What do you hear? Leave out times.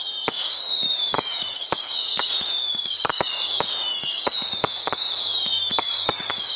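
Consumer fireworks going off in a continuous barrage.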